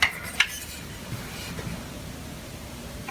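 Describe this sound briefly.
Caulking gun clicking as it is handled and its trigger worked to push caulk into a crack.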